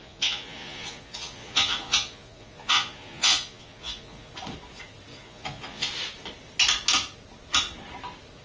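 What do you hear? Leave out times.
A hex key clicking and clinking against the screws and aluminium frame of an Ender 3 Pro as the Y-axis belt tensioner screws are loosened: a string of sharp, irregularly spaced metallic clicks.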